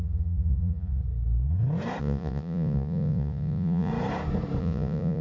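A car engine revving hard, its pitch climbing and swinging, with two short rushes of noise about two seconds apart.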